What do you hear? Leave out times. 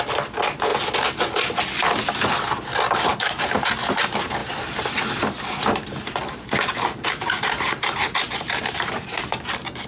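Scissors cutting through orange construction paper: runs of quick snips with the paper rustling and rubbing, broken by short pauses.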